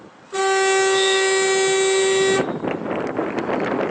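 A horn sounding one loud, steady blast at a single pitch for about two seconds, starting about half a second in and cutting off sharply.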